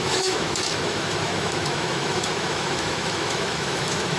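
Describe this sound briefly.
Irregular clicks and taps of plastic printer parts being handled and fitted by hand in an Epson L130 inkjet printer's paper-feed assembly, over a steady background hiss.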